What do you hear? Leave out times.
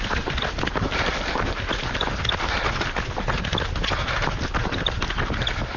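Wind buffeting the microphone of a camera carried by a running runner, with the runner's footfalls on wet asphalt.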